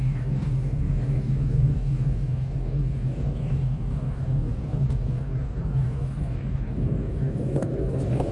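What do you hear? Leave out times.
Steady low drone of a car driving, heard from inside the cabin: engine and road noise.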